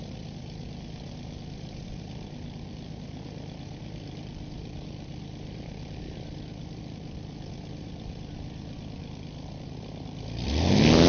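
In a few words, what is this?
airplane engine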